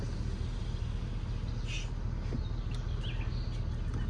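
Car driving along a dirt forest track: a steady low rumble of engine and tyres, with birds chirping briefly a couple of times in the middle.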